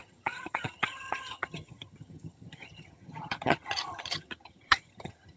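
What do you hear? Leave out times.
Cyclocross racers running up dirt log steps with their bikes: repeated clicks and knocks of shoes and bike frames.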